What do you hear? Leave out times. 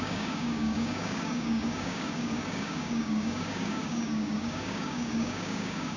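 Heavily loaded FAW Jiefang dump truck's diesel engine working hard under load, its note wavering up and down.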